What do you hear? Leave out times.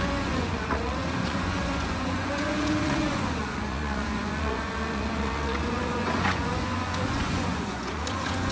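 Cat 308E2 CR mini excavator running a hydraulic stump grinder.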